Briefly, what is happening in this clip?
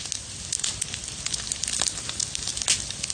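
Wood campfire crackling.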